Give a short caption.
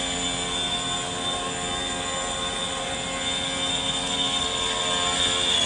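Radio-controlled model jetski's brushed electric motor and water-jet drive whining at a steady high pitch while running at speed.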